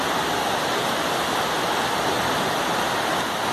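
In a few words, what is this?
floodwater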